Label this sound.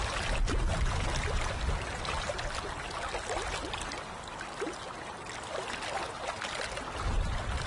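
sea waves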